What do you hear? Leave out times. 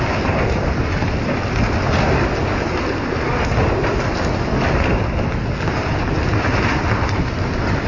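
Steady, rain-like hiss of water jetting from a pole-and-line fishing boat's hull sprinklers and pattering onto the sea, over a low rumble from the moving boat. Scattered short knocks and splashes stand out here and there.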